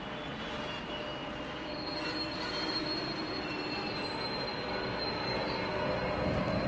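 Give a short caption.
A ČD Pendolino electric tilting trainset starting off and pulling past.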